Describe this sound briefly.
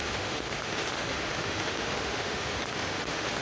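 Steady rain falling on an umbrella overhead: an even hiss dotted with many sharp taps of single drops, recorded binaurally.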